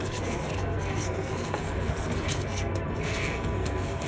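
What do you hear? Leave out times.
Fingers rubbing and crumbling powdery blue reformed chalk in a plastic tub, a soft continuous grainy rustle.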